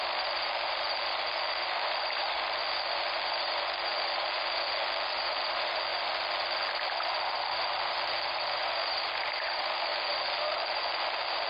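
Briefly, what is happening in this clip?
Steady, even rush of flowing river water, with a few faint brief ticks.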